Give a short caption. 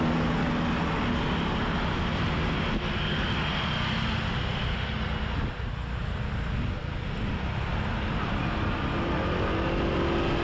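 Motorbike engine running on the move, its pitch rising and falling with speed, under steady wind and road noise.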